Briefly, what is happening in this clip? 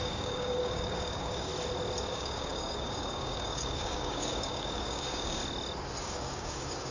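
A black Labrador pushing and sniffing through tall dry grass.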